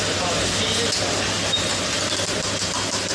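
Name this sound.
machine hum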